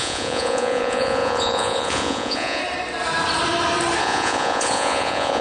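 Table tennis ball clicking sharply a few times on paddle and table, the sharpest click a little past one and a half seconds in, over people's voices talking.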